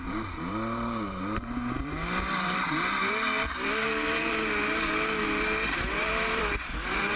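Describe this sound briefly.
Turbocharged 1115cc Yamaha Nytro snowmobile's four-stroke triple running hard, its revs rising and falling again and again with the throttle, heard from the rider's helmet over a steady rushing hiss.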